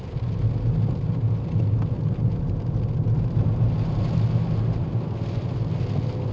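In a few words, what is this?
car interior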